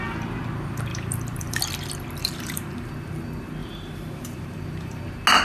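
Water poured from a small bowl over raw fish fillets in a mixing bowl, splashing and dripping for a couple of seconds. Near the end comes one sharp clack, the loudest sound, followed by a lighter one.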